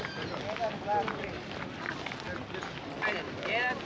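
People talking: voices of passers-by heard over a steady outdoor background, with no single voice holding the foreground.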